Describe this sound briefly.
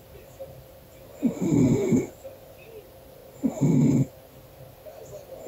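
Snoring.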